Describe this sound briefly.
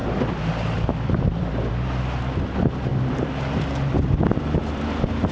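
Small fishing boat's engine running steadily under way, a low hum, with wind buffeting the microphone.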